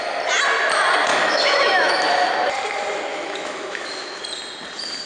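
Sneakers squeaking and stepping on a wooden sports-hall floor as children shuffle and side-step, with short high squeaks scattered through. Children's voices sound in the hall in the first half.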